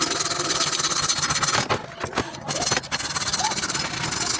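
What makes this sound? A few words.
blade rubbing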